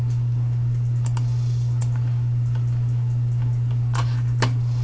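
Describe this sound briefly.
Scattered clicks of computer keyboard keys being pressed, a few at a time.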